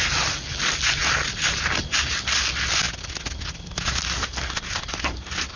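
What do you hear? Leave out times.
Gloved fingers rubbing a small plastic odometer gear inside a paper shop towel to clean debris from its teeth.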